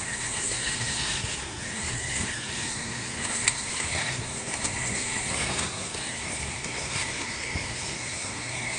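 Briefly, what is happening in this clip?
Whine of a radio-controlled model hydraulic excavator's electric pump and track motors, rising and falling in pitch as it drives and works.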